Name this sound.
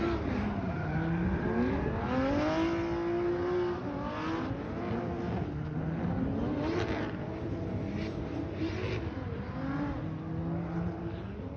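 drift car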